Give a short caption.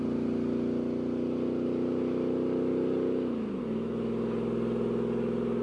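2000 Chevrolet Silverado's 4.8 L V8 accelerating hard through a muffler with its fiberglass packing removed. The engine note climbs steadily.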